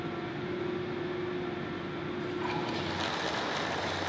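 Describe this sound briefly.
High-pressure pump running, pushing water through a frac-sleeve test string.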